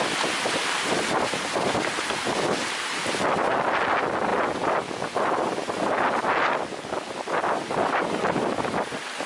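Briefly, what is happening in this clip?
Heavy wind-driven rain in a storm, coming in gusts that rise and fall, with wind buffeting the microphone.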